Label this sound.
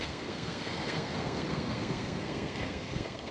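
wind and surf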